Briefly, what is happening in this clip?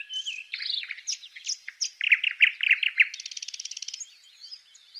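Songbirds singing in woodland: repeated phrases of quick trilled notes from more than one bird.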